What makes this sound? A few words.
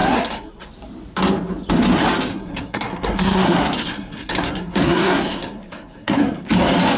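cordless drill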